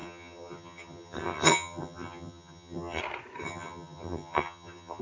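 Table eating sounds: a spoon clinks once against a dish with a brief ring about one and a half seconds in, amid scattered small clicks and knocks of cutlery and dishes.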